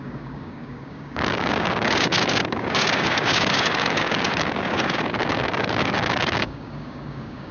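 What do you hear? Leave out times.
Steady engine and road noise heard from inside a moving vehicle at highway speed.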